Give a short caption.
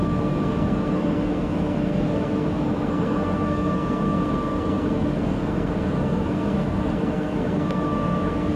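Caterpillar diesel engine of a Roman 19.410 truck idling steadily, an even running sound with a steady hum that does not rise or fall.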